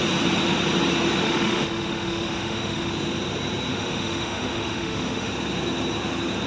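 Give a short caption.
Jet aircraft noise on the apron.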